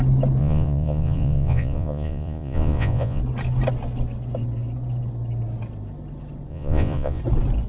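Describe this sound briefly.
Car engine running steadily inside the cabin while driving a rough dirt road.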